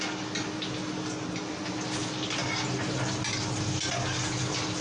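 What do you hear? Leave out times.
Long steel spoon clinking and scraping against a steel kadhai as koftas are placed and turned in hot oil, over a faint sizzle of frying and a steady low hum. About seven sharp clinks.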